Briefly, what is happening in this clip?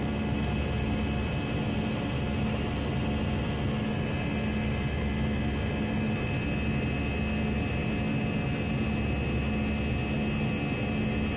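Cabin noise of an airliner in its climb-out: the turbofan jet engines run steadily.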